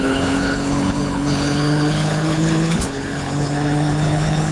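Nissan GT-R GT3's twin-turbo V6 race engine from inside the cockpit, accelerating hard with the pitch climbing. About two and a half seconds in, a clack and a sudden drop in pitch mark an upshift. Near the end the engine note falls away as the driver lifts for braking, and another sharp clack follows.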